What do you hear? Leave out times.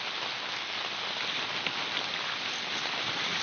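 Steady rain falling.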